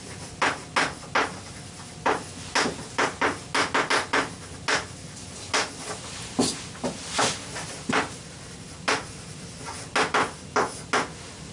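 Chalk on a blackboard as words are written out by hand: a string of short, irregular taps and brief scrapes.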